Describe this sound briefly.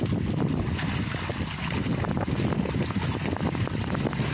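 Harvested tilapia splashing and thrashing in a net pulled up at a fish cage, with wind on the microphone throughout.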